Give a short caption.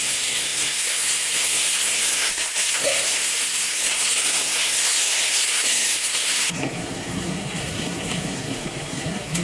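Cubed potatoes frying in hot oil in a metal kadai.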